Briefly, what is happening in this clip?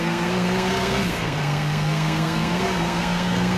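Porsche 956's twin-turbocharged flat-six racing engine heard from inside the cockpit at racing speed. Its pitch climbs and drops again and again as the car accelerates and slows for corners.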